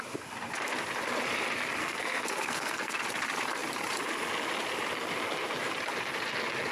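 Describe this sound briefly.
Mountain bike rolling fast down a hard-packed dirt jump trail: steady tyre noise on the dirt with the bike clicking and rattling over bumps. The noise drops away briefly a few times.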